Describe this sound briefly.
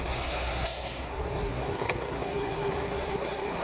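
Coach bus moving off.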